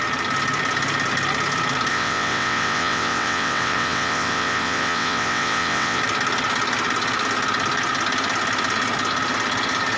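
Massey Ferguson 1035 DI tractor's three-cylinder diesel engine idling steadily.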